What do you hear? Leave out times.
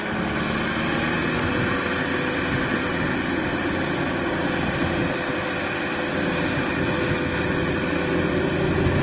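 Kubota M6040SU tractor's diesel engine running steadily under load while it pulls a loaded trailer through a harvested rice field.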